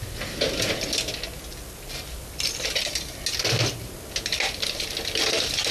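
A hand rummaging through a drawer of tools and wires, with scattered clinks and clatters of metal on metal. The loudest are about three and a half and five and a half seconds in.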